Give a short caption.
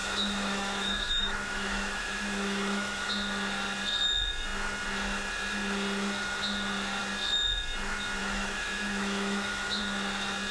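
Seco High Feed 2 indexable milling cutter running at about 4000 rpm and pocketing alloy steel at high feed, a steady machining noise.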